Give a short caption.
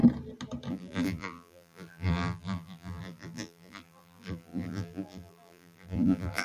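Irregular clicks, taps and scraping from a screwdriver and hands working on metal chassis parts and an amplifier circuit board with an aluminium heatsink, with a few louder rattling stretches.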